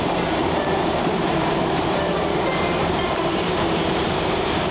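Subway car running on the line: a steady, loud rumble and clatter of the train on the rails.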